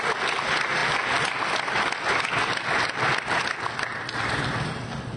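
Audience applauding: many hands clapping at once, easing off slightly near the end.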